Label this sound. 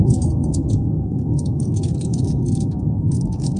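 campfire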